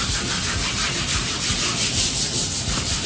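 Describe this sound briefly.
Kitchen knife scraping the scales off a small fish on a cutting board in fast, repeated strokes, with a tap running steadily into the sink.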